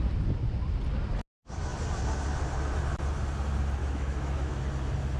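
An engine running steadily with a low drone, under wind and water noise. The sound drops out completely for a moment about one and a half seconds in, then the drone carries on unchanged.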